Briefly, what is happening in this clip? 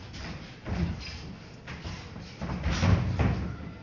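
Boxing gloves landing punches in a sparring exchange.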